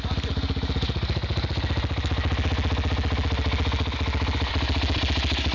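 Quad bike (ATV) engine running steadily at low revs close by, an even, rapid chugging.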